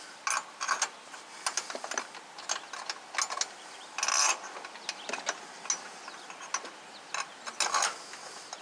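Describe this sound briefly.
Light metallic clinks and clicks of steel head bolts and a socket wrench being handled as the bolts are threaded into a small engine's cylinder head.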